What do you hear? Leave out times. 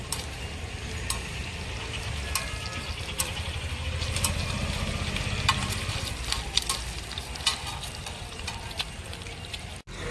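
Peeled boiled eggs frying in oil on a large flat iron tawa, sizzling with scattered sharp pops while a metal spatula scrapes and taps against the iron, over a steady low rumble of street traffic.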